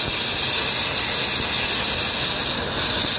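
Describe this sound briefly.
Gas torch hissing steadily as its flame preheats the rail ends in a thermite weld mold.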